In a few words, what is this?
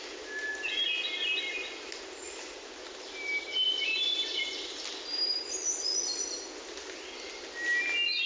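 hermit thrush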